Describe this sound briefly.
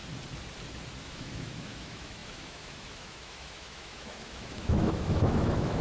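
Steady rainfall with thunder.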